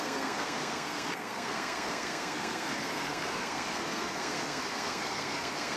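Steady, even rushing background noise with no clear speech, holding level throughout apart from a slight dip about a second in.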